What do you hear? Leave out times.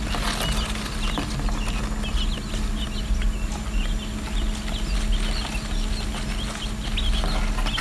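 A brood of newly hatched quail chicks peeping: many short, high cheeps overlapping one another without a break.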